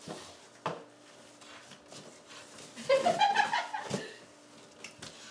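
Cardboard box knocked and scraped as a dog and a person pull at it, with a few sharp knocks. Between about two and a half and three and a half seconds in there is a short, louder voice-like sound.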